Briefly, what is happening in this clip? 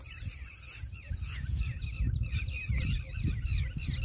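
Many small birds chirping and twittering continuously, a dense chorus of short high calls, over irregular low thumps and rumble on the microphone.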